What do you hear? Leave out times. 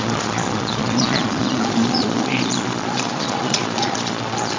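House sparrows chirping: short, scattered calls from a feeding flock, over a steady low background rumble.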